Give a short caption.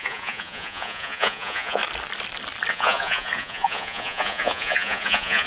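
Water trickling and splashing, with many small clicks and light knocks scattered through it.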